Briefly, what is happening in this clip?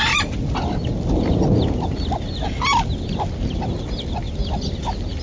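Chickens clucking and peeping.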